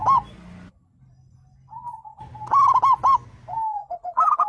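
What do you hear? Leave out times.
Zebra dove (perkutut) singing.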